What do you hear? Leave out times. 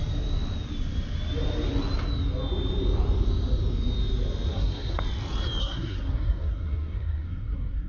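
Eachine E129 micro RC helicopter flying, its motor and rotor making a steady high-pitched whine.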